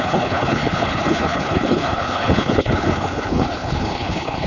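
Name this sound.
engine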